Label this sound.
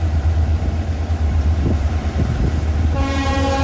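train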